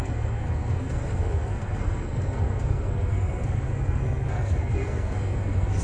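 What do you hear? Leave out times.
Steady low engine and road rumble inside a truck cab cruising at highway speed, with voices heard faintly at a few moments.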